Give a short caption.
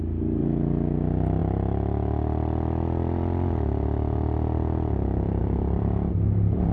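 Honda NC750X's parallel-twin engine running through a Hurric Pro 2 aftermarket exhaust. The revs climb and fall again and again, with sudden drops in pitch as the dual-clutch gearbox changes gear.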